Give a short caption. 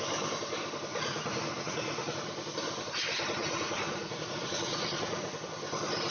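A small engine or motor running steadily with a fast, even pulse.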